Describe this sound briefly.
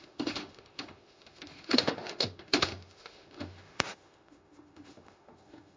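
Hands handling the plastic control-panel housing and wiring of an LG washing machine.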